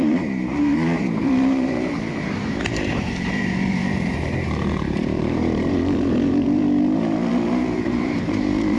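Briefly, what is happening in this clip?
Motocross bike's engine heard from on board, revving up and falling back again and again as it accelerates out of corners and shifts through the gears, with wind noise on the microphone.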